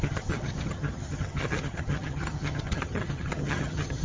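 Footsteps at a steady walking pace, about two a second, picked up by a chest-mounted action camera, over a low rumble of handling noise.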